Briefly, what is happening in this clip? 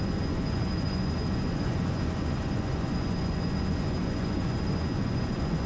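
Helicopter running steadily in flight: a constant loud rotor and engine drone with a thin, high, steady whine above it.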